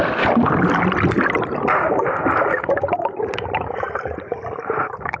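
Stream water rushing and gurgling as a steady wash, with a few short clicks over it.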